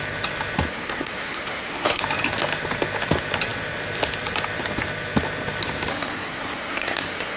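Scattered faint clicks and taps, irregular and a few per second at most, over a steady background hiss and hum.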